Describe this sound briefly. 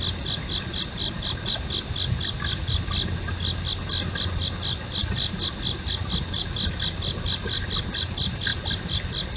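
Night insects singing.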